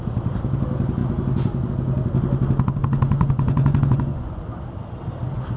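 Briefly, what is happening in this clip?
Motorcycle engines running in slow, dense city traffic.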